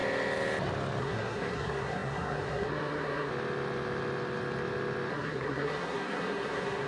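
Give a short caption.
Dual-motor onboard air compressor running steadily with a droning hum while inflating a large off-road tire through an air chuck, with the vehicle's engine off.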